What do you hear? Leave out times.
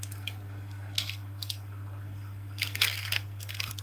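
Clear plastic packaging bag crinkling and crackling as hands handle it, open it and slide its contents out.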